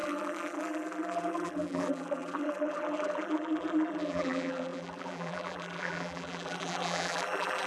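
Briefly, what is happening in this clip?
Rally car engines accelerating hard uphill.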